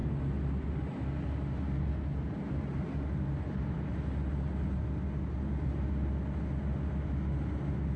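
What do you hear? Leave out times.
A pilot boat's diesel engines running steadily under way with a low drone, over water rushing along the hull.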